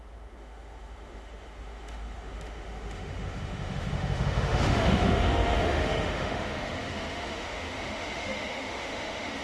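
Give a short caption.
GBRF Class 66 diesel freight locomotive 66763.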